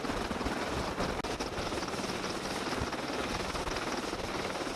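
AH-64 Apache helicopter running on the ground, its rotor and twin turboshaft engines making a steady, loud noise.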